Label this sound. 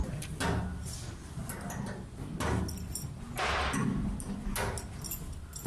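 dent puller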